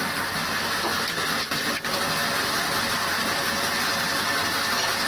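Sawmill band saw running steadily, its blade cutting through a corrugated cellulose cooling pad for a room air cooler: an even, noisy machine whir, with a couple of short clicks about one and a half seconds in.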